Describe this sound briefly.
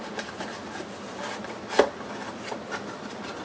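Cardboard boxes and packing paper being handled: scattered soft knocks and rustles.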